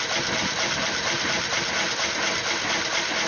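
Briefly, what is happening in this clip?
McCormick-Deering 1.5 hp Model M throttle-governed single-cylinder engine running steadily just after a cold start, with a fast, even metallic clatter.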